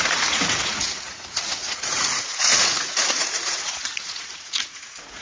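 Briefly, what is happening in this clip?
Dry branches and dead undergrowth rustling and crackling as brush is cut and dragged out by hand, in uneven clumps with a few sharp snaps.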